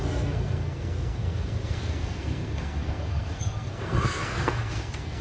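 Steady low rumble of street traffic, motorbikes included, with a brief hiss about four seconds in.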